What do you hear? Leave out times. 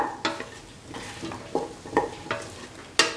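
Spatula scraping and turning chopped potato, carrot, tomato and green chilli pieces in a stainless steel pan in repeated strokes, over a low sizzle of the vegetables sautéing in oil.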